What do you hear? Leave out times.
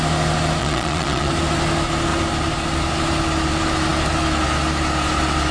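Turbo Cummins diesel engine of a Dodge Ram 3500 pickup running at low speed as the truck drives slowly, a steady low drone with no change in pace.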